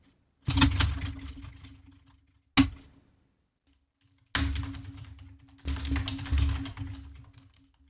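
Computer keyboard typing in short bursts of keystrokes with pauses between. There are single sharp key presses at the start and about two and a half seconds in, and a longer run of typing in the second half.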